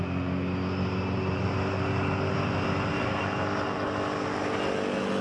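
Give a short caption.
Rally car engines working hard on a gravel special stage, revving up and dropping back as the cars change gear through the corners.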